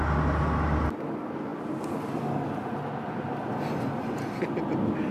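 Road noise inside a moving car: a steady rush of tyres and engine. A heavy low rumble drops away suddenly about a second in.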